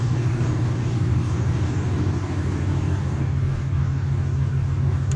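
1984 Chevy C10's mildly built 350 small-block V8 running at a steady idle just after being coaxed into starting, which the owner suspects is a little flooded.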